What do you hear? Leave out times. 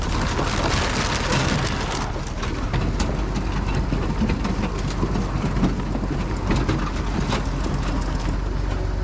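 Massey Ferguson 711 potato harvester at work: a continuous rattling clatter of its moving webs and rotating picking table with soil, stones and potatoes tumbling through, over the low steady run of the tractor engine pulling it.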